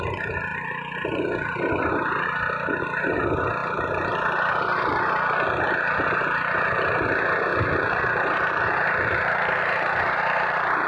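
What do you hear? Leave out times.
Honda FQ650 power weeder's small petrol engine running steadily under load as its rotary tines churn dry soil.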